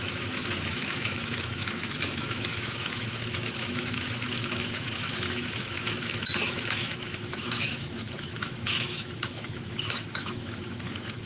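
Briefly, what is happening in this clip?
Fish amok sauce bubbling steadily at a boil in a pot, with a metal ladle stirring it and clinking against the pot now and then.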